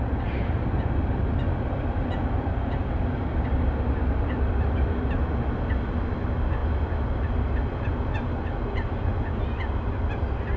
Moorlinse, Berlin-Buch, Deutschland - pond ambience at night
at night at the Moorlinse pond, heavy impact of the nearby Autobahn ring, I have hoped for wind from north/east, which would silence traffic noise... however, many bids, bats, frogs and two passing-by S-Bahn trains, among other sounds.
(SD702, DPA4060)